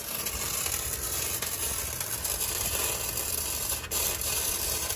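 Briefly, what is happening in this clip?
Flux-core wire-feed welder laying a continuous bead.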